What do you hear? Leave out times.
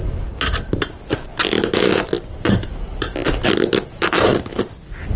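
Tyre levers scraping and knocking against a Honda C90's spoked steel wheel rim as the old tyre's bead is levered off, with rubber scraping and a few sharp clicks.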